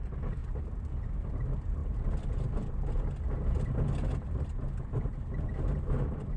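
Vehicle driving along a rough dirt road, heard from inside the cabin: a steady low engine and road rumble with scattered knocks and rattles.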